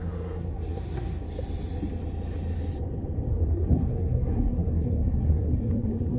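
Steady low rumble of a car's running engine heard from inside the cabin, with a hiss over it that cuts off suddenly about two and a half seconds in.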